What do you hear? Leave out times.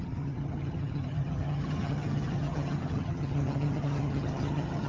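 Evinrude outboard motor running steadily at low speed, pushing a small jon boat.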